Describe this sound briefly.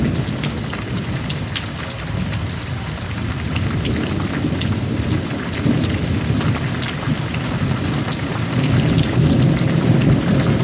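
Thunderstorm.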